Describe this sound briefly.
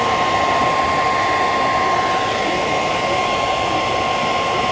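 Steady machine noise: an even rushing hiss with a constant high-pitched whine, like a motor or blower running, with faint voices underneath.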